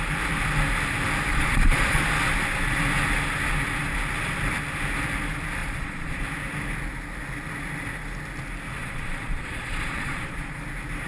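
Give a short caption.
Snowboard sliding and carving on groomed snow, a steady scraping hiss mixed with wind buffeting the action camera's microphone. A few sharp knocks stand out.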